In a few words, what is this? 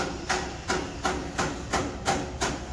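hammer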